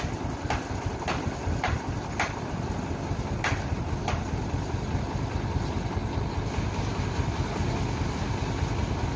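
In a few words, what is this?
truck crane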